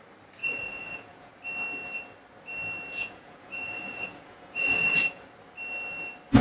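RiEye Mk2S operating table beeping steadily, a short high beep about once a second while both arrow buttons are held: the signal that its synchronization reset is in progress. A loud thump comes near the end.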